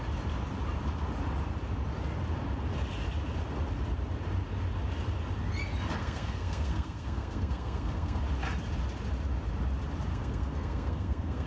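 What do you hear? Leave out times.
Steady low rumble of a train in a railway station, with a few short high squeaks.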